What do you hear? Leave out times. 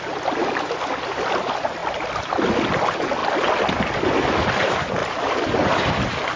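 Water rushing and splashing in a shallow stream, mixed with wind noise on the microphone.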